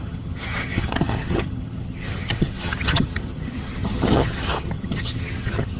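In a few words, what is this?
cat brushing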